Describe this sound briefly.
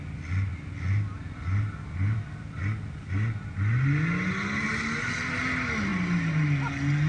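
Pickup truck engine under load during a mud-pit recovery.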